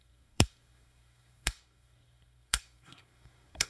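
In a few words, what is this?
electric fence charger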